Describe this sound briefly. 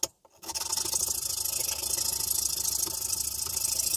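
Hand woodworking tools working beech.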